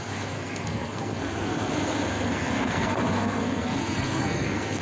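A passing vehicle: a rushing noise that swells to a peak about three to four seconds in and then fades.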